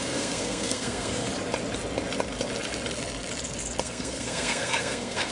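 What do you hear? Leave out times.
Brown sugar sizzling in hot oil in a metal pot as a metal ladle stirs it, with a few light ladle ticks against the pot. This is the sugar melting and browning before the meat goes in.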